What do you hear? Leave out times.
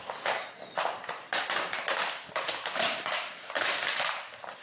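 Kelpie chewing and crunching an empty plastic water bottle, a dense run of crackles and crinkles.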